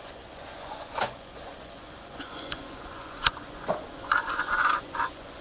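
Hands handling a cardboard box and the packaging inside it: scattered light knocks and clicks, with a short scraping rustle about four seconds in.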